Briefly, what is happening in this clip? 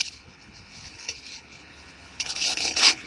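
Adhesive vinyl livery being peeled by hand off a helicopter's fuselage.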